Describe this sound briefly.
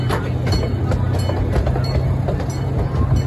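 Small amusement-park train riding along.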